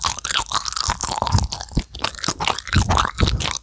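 Close-up chewing of a chocolate-coated jelly snack: quick, irregular crunching and mouth clicks, several a second.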